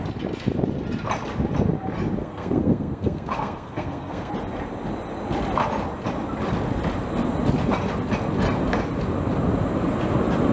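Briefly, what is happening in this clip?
Škoda 15T low-floor articulated tram running past on street track, its wheels clattering over the rails with many sharp clicks and a few brief, faint wheel squeals.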